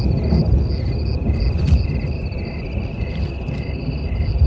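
Crickets chirping in the night: several steady high trills, with one short chirp repeating about two to three times a second, over a faint low rumble.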